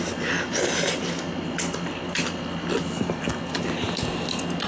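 A child eating Chapagetti black-bean-sauce noodles close to the microphone: slurping and chewing mouth noises, with a few short sharp clicks scattered through.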